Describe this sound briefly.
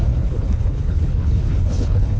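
Open-air ballfield sound: a constant low rumble with distant voices of players calling out.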